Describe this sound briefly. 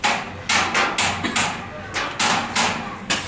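Stick (arc) welding on steel bars: the arc crackles in about a dozen short, irregular bursts as tack welds are struck, over a steady low hum.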